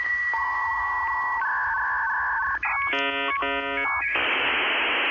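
Dial-up modem handshake. A steady high answer tone clicks about every half second. Half a second in, warbling alternating tones begin. About three seconds in comes a burst of chord-like multi-tone probing, and near the end it settles into a steady hiss of data noise.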